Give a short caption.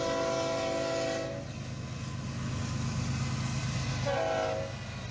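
Union Pacific GE C45AH (ES44AC) diesel locomotive sounding its multi-note air horn in the grade-crossing pattern: long, long, short, long. The locomotives' diesel engines run underneath, growing louder as they approach. The horn's pitch drops during the short blast as the lead unit passes.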